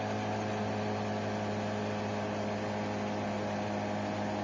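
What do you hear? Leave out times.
Morbark M6 wood chipper's engine running steadily.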